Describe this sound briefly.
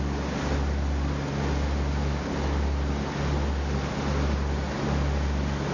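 A boat engine running under way with a low drone, over the rush of the wake water and wind buffeting the microphone.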